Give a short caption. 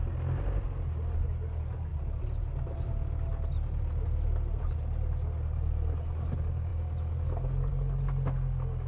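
Diesel engine of a Jeep Wrangler truck build running under load at low revs while crawling over rocks, its pitch stepping up and down, with occasional knocks.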